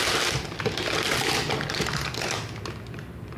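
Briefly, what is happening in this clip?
Clear plastic soap bag crinkling as it is handled and slid into an impulse sealer, with a couple of light knocks.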